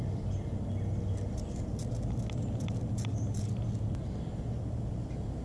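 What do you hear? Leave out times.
A steady low motor-like rumble in the background, with scattered sharp plastic clicks and knocks as a replacement hatch release switch and its wiring are handled and fitted into the tailgate handle trim.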